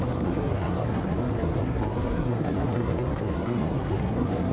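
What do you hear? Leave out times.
Motorcycle cruising at a steady highway speed: a constant rush of wind over the microphone, with engine and tyre noise blended into it.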